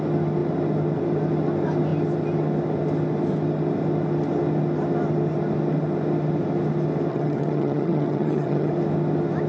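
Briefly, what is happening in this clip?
Airliner cabin noise from the jet engines running steadily at ground idle, a constant loud rush with two steady low hums and no change in power.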